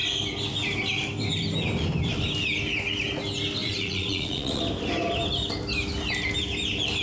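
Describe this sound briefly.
A flock of young Australorp chickens: constant high-pitched chirping and peeping, with occasional low clucks. A steady low hum runs underneath.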